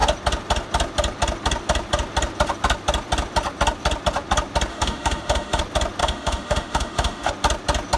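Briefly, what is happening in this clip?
Hart-Parr 18-36 tractor's two-cylinder horizontal engine idling with a steady, even beat of exhaust pulses. It is freshly tuned, with a new carburettor float and a magneto fix that cured carbon tracking in the distributor cap.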